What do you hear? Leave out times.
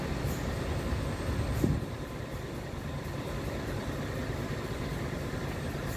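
Pacific National 93 class diesel locomotive 9321, with an NR class coupled behind, idling while standing still: a steady low rumble.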